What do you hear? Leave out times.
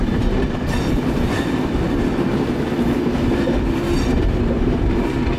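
Railway train running on the track.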